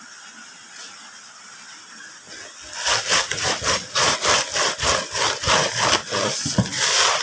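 Hands rubbing and kneading a bunch of fresh leafy greens against a woven bamboo tray: a quick rhythmic run of rustling scrunches, about two or three a second, starting about three seconds in.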